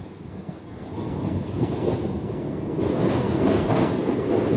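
Suburban electric local train running on the track, heard from aboard. The wheels rumble and clatter, growing louder after about a second, with sharp clacks in the last two seconds.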